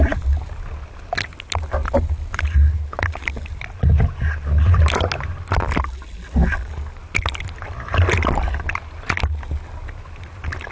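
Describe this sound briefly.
Sea water sloshing and splashing around a speargun-mounted action camera riding at the surface, in irregular splashes over a low rumble.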